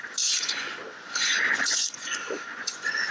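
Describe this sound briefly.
Socket ratchet wrench clicking in repeated short bursts as it is swung back and forth on a bolt of a Jaguar XJ rear differential and hub assembly.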